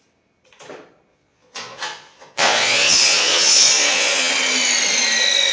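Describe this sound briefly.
Knocks and clatter of wood pieces being handled.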